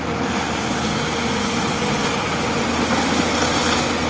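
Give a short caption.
Diesel engine of a Hyundai 220-9S crawler excavator running steadily as the machine digs with its arm and bucket.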